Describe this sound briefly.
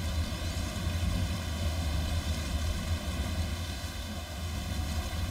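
Wood ducks calling: a series of thin, steeply rising whistles.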